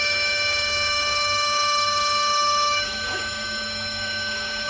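High-speed spindle of a desktop CNC mill whining steadily as a 0.5 mm two-flute end mill cuts an aluminium mold. About three seconds in the whine changes pitch and gets a little quieter, and there is a short click near the end.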